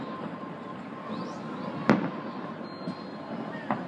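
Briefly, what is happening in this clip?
Aerial firework shells bursting.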